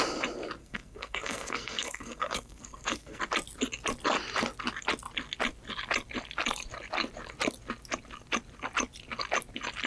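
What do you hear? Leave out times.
Close-miked crunchy biting and chewing of ramen pizza, a crisp instant-noodle crust topped with melted cheese. The crunching is dense and irregular.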